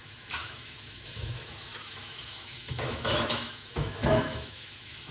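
Kitchen handling noises: dishes and utensils being knocked and moved, with louder clatters about two and a half and three and a half seconds in.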